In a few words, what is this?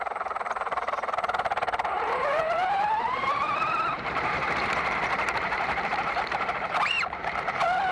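RC car motor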